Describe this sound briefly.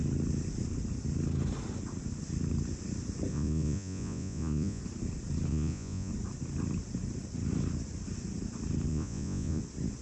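Domestic tabby cat purring faintly while being stroked.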